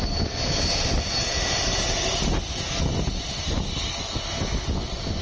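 Airbus A330-300 jet engines at taxi power as the airliner rolls close past: a steady jet whine over a low rumble.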